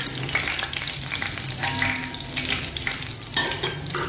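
Chopped ginger, cumin seeds and green cardamom sizzling as they lightly fry in hot ghee, stirred with a metal spatula that scrapes against the pan.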